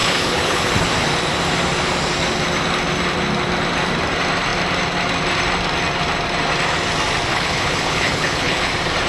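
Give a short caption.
Flying-swing amusement ride machinery running with a steady mechanical rattle and whir.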